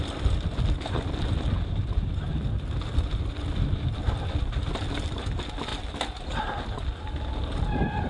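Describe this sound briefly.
Wind buffeting an action-camera microphone over the rumble and rattle of a mountain bike's tyres on a dry dirt trail at speed.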